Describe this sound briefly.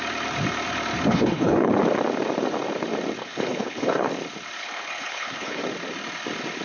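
Kubota B7800 compact tractor's three-cylinder diesel engine starting and running, driving a PTO post-hole auger that bores into the soil.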